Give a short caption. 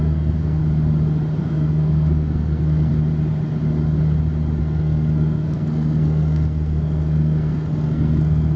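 Cabin noise of a Rockwell Twin Commander Jetprop 840 in flight: the steady drone of its twin Garrett TPE331 turboprops.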